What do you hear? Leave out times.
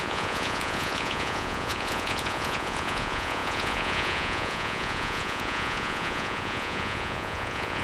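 Steady rain beating on a roof: a continuous hiss dotted with many sharp individual drop impacts.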